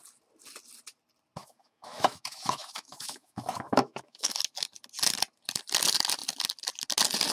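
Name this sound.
plastic wrapper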